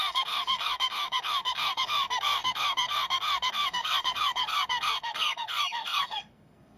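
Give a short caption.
Baby caique chicks screaming.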